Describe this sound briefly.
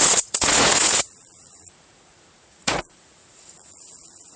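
Flyback transformer of a small black-and-white CRT TV arcing to a screwdriver tip.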